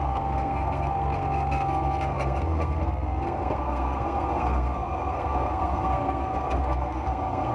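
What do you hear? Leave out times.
ATV (quad bike) engine running steadily while riding along a dirt track, its steady drone over a low rumble.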